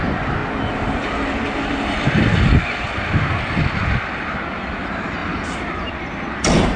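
Class 232 'Ludmilla' diesel locomotive running as it rolls slowly away, its engine sound gradually easing. Two sharp knocks, a little over a second apart, near the end.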